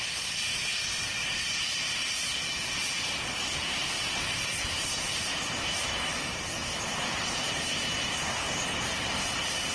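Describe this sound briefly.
Twin Rolls-Royce Avon turbojets of an English Electric Lightning running at taxi power.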